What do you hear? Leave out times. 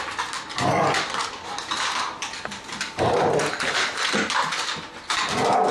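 Dogs growling and barking in rough play: an older dog growling objections at a husky puppy that keeps jumping on him.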